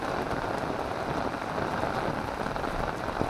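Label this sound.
rain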